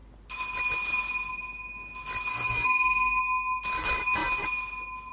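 Altar bell rung three times, about one and a half seconds apart, each ring clear and sustained and fading slowly: the sanctus bell marking the elevation of the chalice at the consecration.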